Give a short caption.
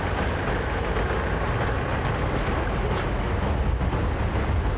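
Steady low rumble of idling vehicle engines and street traffic.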